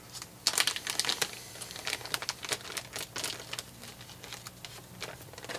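Clear plastic parts bag crinkling in the hands, a run of irregular crackles starting about half a second in.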